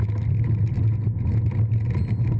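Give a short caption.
Steady loud rumble of a mountain bike being ridden, picked up by a camera carried on the bike or rider: wind on the microphone with rattle from rolling over rough ground.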